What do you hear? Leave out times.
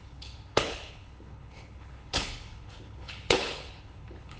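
Cowboy boot heels stomping on a tile floor, crushing grapes.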